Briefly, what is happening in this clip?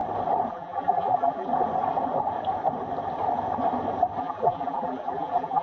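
Steady underwater noise of a swimming pool, heard by a submerged camera: an even, muffled rushing with a few faint clicks.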